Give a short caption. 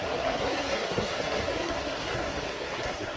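Ocean surf washing and breaking on a beach, a steady rushing noise, with strong wind buffeting the microphone.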